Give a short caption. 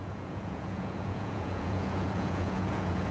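City street traffic with trolleybuses pulling past at close range.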